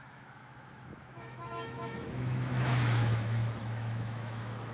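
A motor vehicle passing close by on the road, its engine and tyre noise building to its loudest about three seconds in and then easing off. A horn gives a short toot about one and a half seconds in, just before the vehicle goes by.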